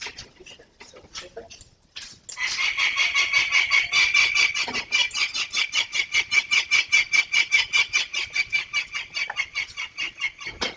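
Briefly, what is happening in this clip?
A young falcon calling.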